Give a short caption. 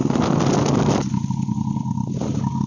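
A motor vehicle's engine running steadily while driving along, with road and wind noise.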